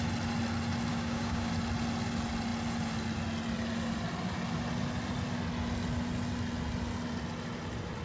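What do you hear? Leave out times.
Kukje KC100 six-row rice combine harvester running while cutting and threshing rice: a steady engine drone with a constant hum over the rush of the threshing machinery.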